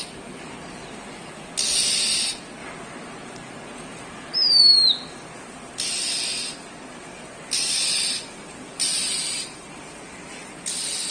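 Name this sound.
songbird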